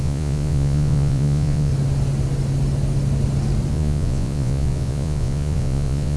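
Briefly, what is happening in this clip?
A steady, low engine drone made of several held tones that slowly fades.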